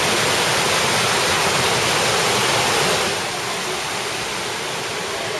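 Waterfall water cascading over rock, a steady, even rush. A little past halfway it drops to a quieter, duller rush of running water.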